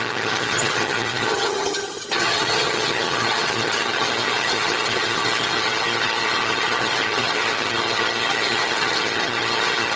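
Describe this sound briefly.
Atlas/Craftsman 12-inch lathe running under power while its threading tool takes a cutting pass on a steel thread, a steady machine hum and whine.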